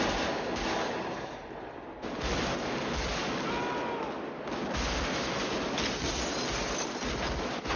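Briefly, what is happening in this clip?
Automatic rifle fire in long, nearly continuous bursts, with a few brief lulls.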